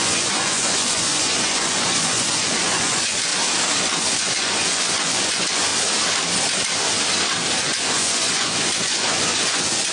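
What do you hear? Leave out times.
Polypack total-closure shrink-wrap machine running: a loud, steady hiss with fine rattling.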